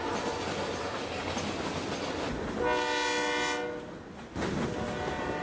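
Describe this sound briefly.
Freight locomotive air horns.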